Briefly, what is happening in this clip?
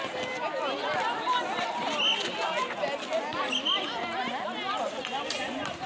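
Several netball players' voices calling and shouting over one another during play, with scattered footfalls on the court.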